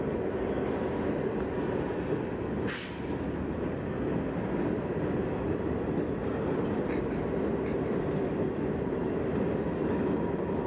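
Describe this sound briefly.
Freight train cars rolling past close by: a steady, loud rumble and rattle of steel wheels on rail.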